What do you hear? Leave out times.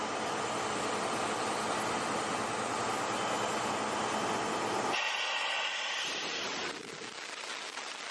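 Ingersoll Rand 12/235 portable air compressor running on its Cummins QSL-9 diesel engine, with a loud, steady rush of air as it discharges compressed air.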